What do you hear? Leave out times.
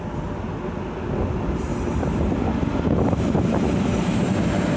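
Electric locomotive pulling a passenger train out slowly and passing close by.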